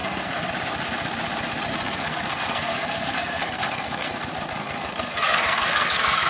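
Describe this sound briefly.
Single-cylinder diesel engine of a two-wheel hand tractor running.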